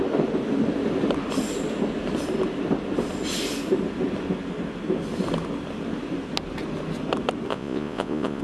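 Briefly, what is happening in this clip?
Class 142 Pacer diesel railbus running along the line: steady running noise with repeated sharp clicks and knocks from the wheels on the track.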